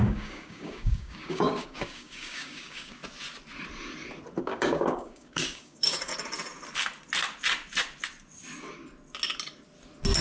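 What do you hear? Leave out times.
A run of separate taps, knocks and clatter as eggs are rapped and cracked against a small ceramic bowl and the shells and kitchen items are handled.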